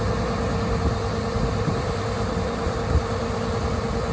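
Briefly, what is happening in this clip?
Mercedes-Benz Actros vacuum truck's diesel engine running at idle, a steady low rumble.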